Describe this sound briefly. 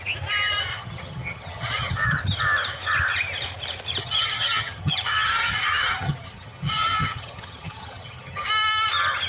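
Flock of goats and sheep bleating.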